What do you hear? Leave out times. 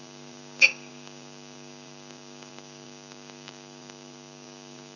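Low steady electrical hum with a couple of faint clicks.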